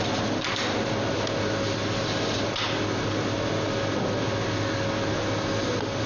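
Steady ventilation hum of a room fan or air-conditioning unit, with a few brief paper rustles about a half, one and a half, two and a half and five and a half seconds in as a file's pages are handled.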